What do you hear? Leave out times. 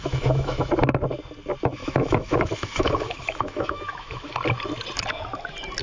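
River water splashing and sloshing close by in quick, irregular bursts as people swim and wade.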